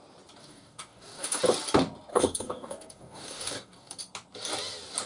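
Plywood box knocking and scraping as it is handled on a wooden workbench, with metallic clinks of screws being picked out of a tin.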